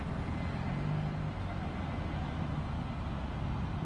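Scooter engines idling with a steady low hum.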